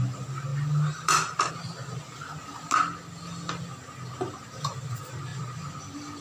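Kitchenware being handled: a few sharp clinks of a glass bowl and utensils, the loudest two about a second in and one about two and a half seconds in, then a few lighter taps, over a steady low hum.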